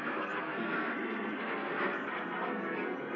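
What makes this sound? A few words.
engine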